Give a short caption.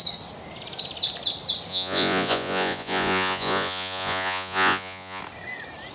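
A small songbird singing close by.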